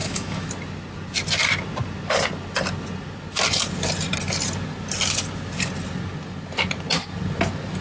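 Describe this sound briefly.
Clear plastic pneumatic-tube carrier being handled and closed: scattered clicks, clacks and rattles from its hinged halves and the items packed inside, over a low steady hum.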